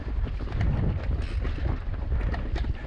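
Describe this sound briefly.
Wind buffeting the microphone of a rider-mounted camera as a mountain bike rolls over dirt singletrack, with tyre rumble and frequent short rattles and knocks from the bike over bumps and roots.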